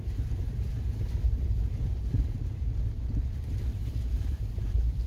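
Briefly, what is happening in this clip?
A vehicle's engine and tyres on a gravel road, heard from inside the cabin as a steady low rumble.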